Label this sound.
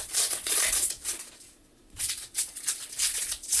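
card pack wrapper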